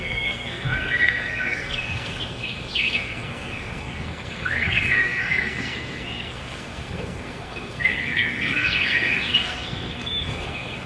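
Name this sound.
bird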